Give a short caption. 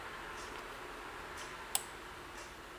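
Sharp computer mouse clicks over faint steady room hiss.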